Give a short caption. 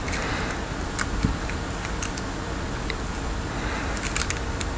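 Small plastic supplement bottles being handled: scattered faint clicks and rustles over a steady hiss.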